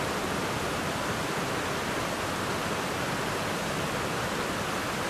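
Water rushing over rapids and a waterfall: a steady, even rush that does not change.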